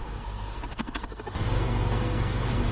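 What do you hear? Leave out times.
Rollback tow truck's engine running steadily while the bed is worked.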